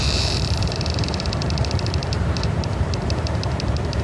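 Insects calling in the roadside grass: a steady high trill gives way about a second in to a run of quick, evenly spaced chirps, which then carry on more sparsely. Under it runs a low steady rumble.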